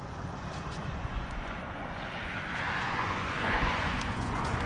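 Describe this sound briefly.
Road traffic and wind.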